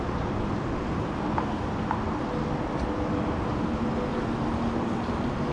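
Steady low background rumble with faint humming tones, and two light clicks about one and a half seconds in.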